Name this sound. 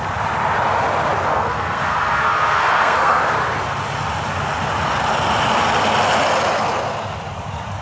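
traffic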